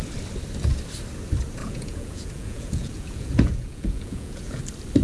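Wind buffeting the microphone, with several knocks and thuds as fishing rods are handled on the deck of a bass boat. The loudest knocks come a little past halfway and near the end.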